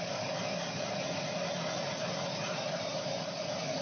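Iwata HP-BCS Eclipse double-action airbrush spraying thinned white paint from a bottle: a steady hiss of air and paint.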